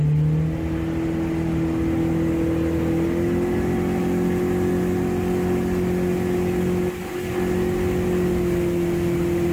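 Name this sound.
outboard motor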